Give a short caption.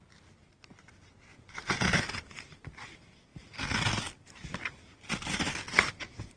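Cardboard mailer being torn open and handled by hand.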